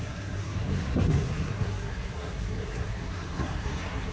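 Passenger train running on the rails, heard from inside the carriage: a steady low rumble with one louder knock about a second in.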